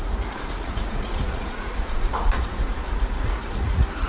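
Computer keyboard keystrokes, with one sharper key click about two and a half seconds in, over a steady low hum of background noise.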